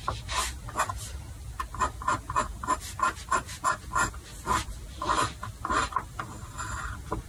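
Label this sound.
paintbrush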